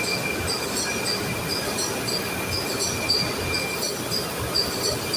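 Steady din of a ship's engine room machinery running, with a constant high whine and high-pitched squeaks that come and go over it.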